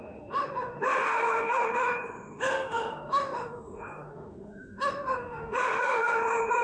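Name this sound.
dog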